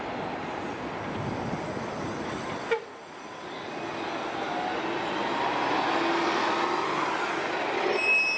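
City transit bus passing close on a street, its engine running with tyre and traffic noise, with a sharp knock about three seconds in. A high steady squeal comes in near the end.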